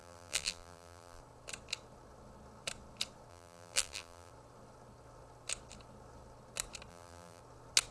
Sound effects > Objects / House appliances
MACHAppl-Blue Snowball Microphone Hair Dryer, Cool Button, Pressing Nicholas Judy TDC
Someone pressing on a cool button of a hair dryer.
Blue-brand, Blue-Snowball, button, cool, foley, hair-dryer